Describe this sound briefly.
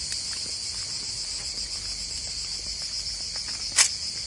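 A steady, high-pitched chorus of cicadas buzzing in the summer heat.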